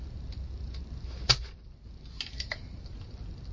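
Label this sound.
desoldering pump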